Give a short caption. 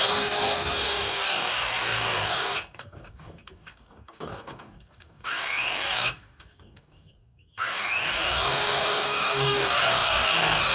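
Battery-powered pipe press tool crimping press fittings.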